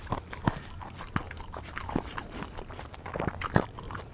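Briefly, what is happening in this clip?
A person eating rice and chicken curry by hand close to the microphone: chewing and biting, with many short, irregular mouth clicks and crunches.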